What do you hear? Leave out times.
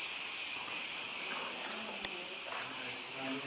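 Steady, high buzzing chorus of cicadas.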